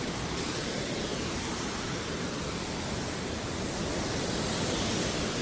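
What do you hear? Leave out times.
Steady rushing noise of open sea water, even and unbroken with no distinct waves or strokes.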